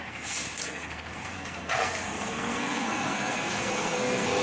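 Peterbilt 320 garbage truck with a McNeilus Meridian front-loader body and a natural-gas engine, running and pulling forward. There is a sudden sharp noise about two seconds in, then the engine grows louder with a faint rising whine.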